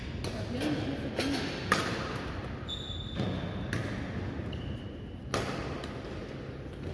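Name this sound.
badminton racket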